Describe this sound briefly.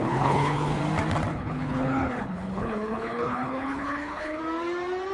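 Car engine revving at high speed while the rear tyres spin and squeal in a smoky burnout.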